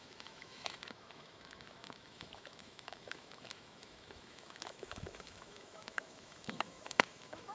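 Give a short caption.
A metal ladle knocking and scraping against a cast-iron pot as it stirs thick boiling porridge.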